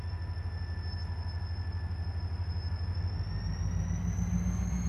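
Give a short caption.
Diesel-electric locomotive working.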